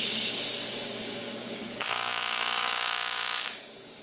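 AC TIG welding arc on aluminum, a quick tack weld. It hisses for about two seconds, then buzzes louder with the pedal floored at about 183 amps, and cuts off sharply a little before the end as the two parts fuse.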